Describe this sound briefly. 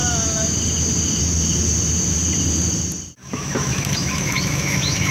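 Steady high chirring of crickets and other night insects.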